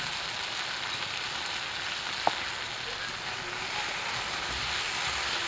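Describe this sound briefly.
Chopped vegetables sizzling steadily as they fry in a pan, with a few sharp clicks of the spoon against the pan as they are stirred. The sizzle swells slightly.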